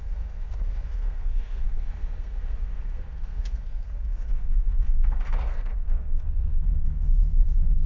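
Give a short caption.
In-cabin sound of a Mercedes G350 CDI BlueTec G-Wagon with a 3.0 V6 diesel, driving on rain-soaked roads. A deep, steady rumble runs throughout.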